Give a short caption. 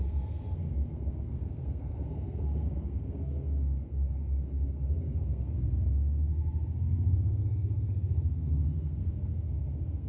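Cabin sound of a 2008 NABI 40-SFW transit bus under way: the Caterpillar C9 diesel's steady low rumble, with a fainter whine that rises and falls in pitch several times as the bus drives on.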